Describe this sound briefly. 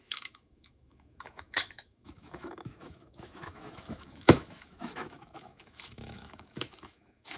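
A knife slitting the packing tape on a cardboard shipping box, with irregular scraping, tearing and rustling as the tape and cardboard flaps give way.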